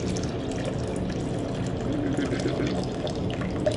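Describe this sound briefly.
Water poured in a steady stream from a glass jar into a plastic 2-liter soda bottle, filling it.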